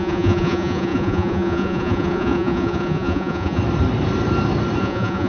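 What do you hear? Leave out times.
Heavy diesel construction machinery, a single-drum road roller compactor and a hydraulic excavator, running steadily.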